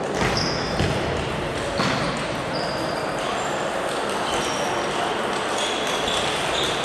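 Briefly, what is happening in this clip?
Table tennis balls clicking off bats and tables, scattered irregular pings over a steady murmur of voices in a large hall.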